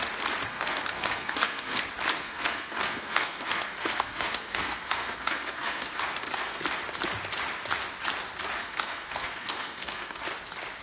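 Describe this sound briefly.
An audience applauding.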